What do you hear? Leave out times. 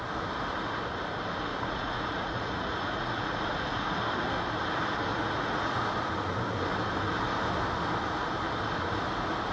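Steady rush of wind and road noise on a camera riding along on a Yamaha WR200 motorcycle at road speed.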